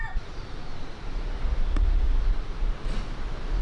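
The tail of a rooster's crow falling away in the first moment, then a single sharp click of a golf club striking the ball about two seconds in, heard faintly from a distance over a steady low rumble.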